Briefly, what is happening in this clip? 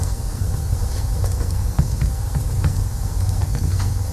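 Low steady background rumble with faint scattered clicks and taps.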